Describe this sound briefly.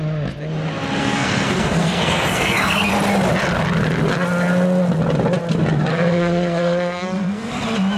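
Rally2 cars with turbocharged four-cylinder engines driven flat out on a loose gravel stage, one car after another. The engine notes are held high with quick wavering lifts and gear changes, and gravel crunches and sprays under the tyres.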